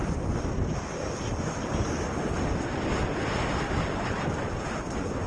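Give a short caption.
Wind rushing over a GoPro microphone at skiing speed, mixed with skis running over packed snow.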